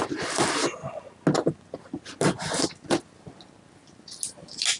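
Cardboard subscription box and its packing being opened and handled by hand: short rustles, crinkles and clicks at irregular intervals, the loudest right at the start.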